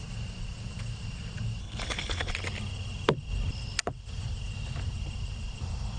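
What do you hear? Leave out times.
Crickets trilling steadily outdoors, with a few sharp clicks and knocks of things being handled close by.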